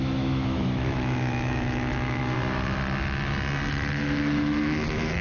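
Twin-cylinder engine of a Mini Twins race motorcycle heard on board, running under load at steady revs while accelerating gently out of a slow corner, with wind and road noise.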